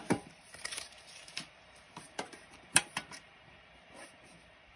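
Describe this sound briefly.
Hands handling plastic-packaged stationery: crinkling plastic packaging, with scattered sharp taps and clicks as the items are picked up and set down on the table.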